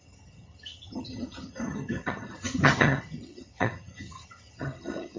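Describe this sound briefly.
Water poured from an electric kettle into a stone mortar, with the pestle knocking against the mortar several times.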